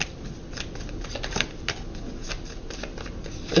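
A tarot deck shuffled by hand: the cards give a run of quick, irregular clicks and flicks.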